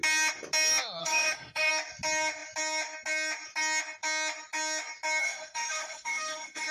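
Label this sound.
fire alarm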